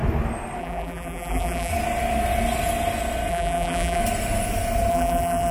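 Road traffic: a low engine rumble with a steady whining tone that comes in about half a second in and holds.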